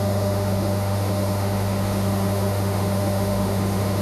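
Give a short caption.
Engine of a Hwaseong DW-3060 shredder running.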